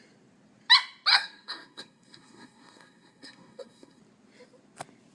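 A puppy giving two sharp, high-pitched yaps about a second in, followed by a few softer, shorter yips. There is a brief sharp tap near the end.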